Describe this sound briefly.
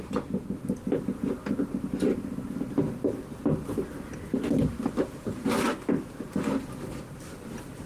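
Handling noises as a rubber gas hose is pushed and wiggled onto the nozzle of a gas soldering iron: irregular knocks, taps and rubbing against a wooden workbench.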